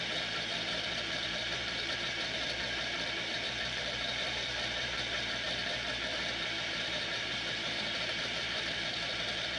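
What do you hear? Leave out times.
A 1992 Kawasaki 650 TS jet ski's two-stroke twin engine idles steadily on premix while running on a garden-hose flush attachment out of the water.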